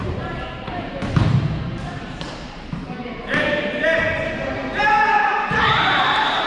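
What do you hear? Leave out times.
Indoor volleyball being played: sharp hits of the ball and thuds on the hardwood court, with players' voices and calls echoing around the gym throughout.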